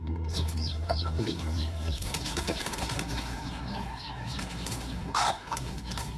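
Chicks peeping in quick, high, falling notes while a hen flaps and clucks in a fight with a cobra, with one loud squawk about five seconds in.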